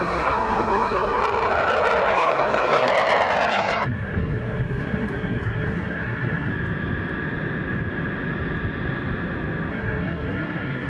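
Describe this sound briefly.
Military fighter jet engines in a series of cut shots. First a jet's roar as it climbs away.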